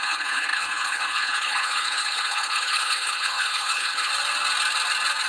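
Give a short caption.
Diesel engine sound from an ESU LokSound decoder in an HO-scale Athearn switcher, running steadily through the model locomotive's small speaker.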